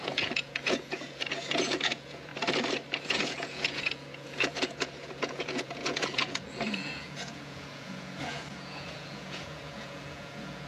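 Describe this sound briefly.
Quick, irregular metallic clicking and rattling from clutch plates, a drum and the input shaft inside a Ford 10R80 automatic transmission case as they are worked by hand onto their splines.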